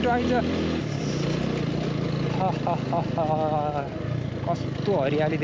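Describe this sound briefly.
Motorcycle engine running steadily while riding.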